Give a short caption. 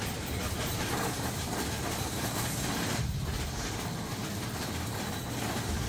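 Steady, loud rumbling and rattling of an amusement ride vehicle moving through a dark show scene.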